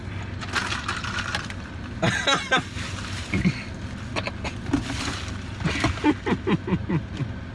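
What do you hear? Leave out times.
Steady hum of a parked car's running engine, with a plastic bag rustling and crinkling.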